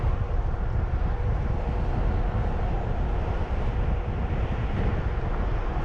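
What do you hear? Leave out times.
Wind rumbling steadily on the microphone of a camera riding along on a moving bicycle.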